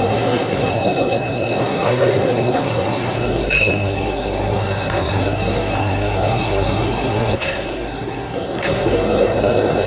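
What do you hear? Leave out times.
Pharmaceutical lump crusher running: a steady motor-driven machine noise with a constant high whine over a low hum.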